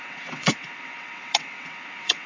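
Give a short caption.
A string of about eight separate sharp computer mouse clicks, irregularly spaced.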